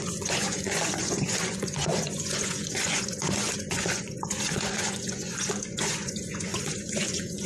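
A bare hand squishing raw chicken pieces through a yogurt and spice marinade in a bowl: irregular wet squelches, with a couple of louder ones about two and three and a half seconds in.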